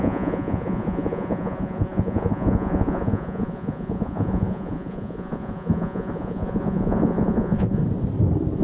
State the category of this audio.
Soundscapes > Nature